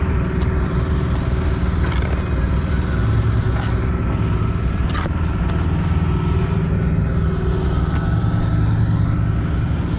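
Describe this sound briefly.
An engine running steadily, with scraping and sharp knocks or clicks now and then over it.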